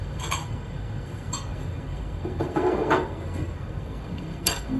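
Room tone with a steady low hum, broken by five or so light clicks and clinks of tableware spread through, the loudest ones in the second half.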